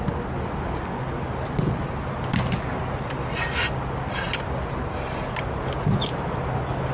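A football being struck hard several times in shooting practice: sharp thuds about one and a half seconds in, about two and a half seconds in, and again about six seconds in, over a steady low hum.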